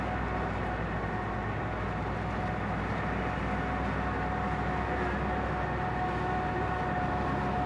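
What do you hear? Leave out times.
Claas Jaguar 970 self-propelled forage harvester chopping maize, its V12 engine and crop flow running steadily at full work with a high steady whine over the machinery noise, together with the engine of a Fendt 824 Vario tractor travelling alongside with the silage trailer.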